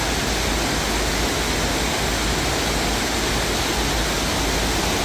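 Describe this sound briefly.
Steady rush of river water spilling over a low dam and through shallow riffles.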